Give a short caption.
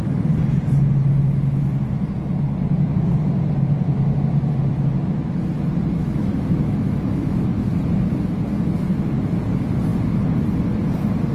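Running noise of a Bombardier Class 345 electric train heard inside the carriage.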